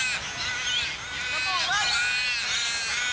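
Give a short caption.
Crows calling repeatedly from the trees.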